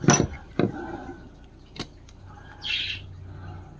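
Sharp clicks and knocks as the metal and wooden parts of an antique paint scraper are handled and set against a wooden workbench: two loud ones in the first second and a lighter one about two seconds in. A short hissing chirp follows about three seconds in.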